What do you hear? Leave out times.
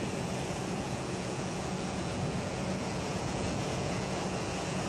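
Steady rushing roar of an Airbus A350-900's Rolls-Royce Trent XWB jet engines as the airliner comes in on final approach with its gear down, heard from a distance, with a low hum beneath it.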